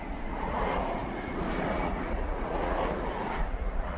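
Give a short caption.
Bombardier CRJ700 regional jet on approach.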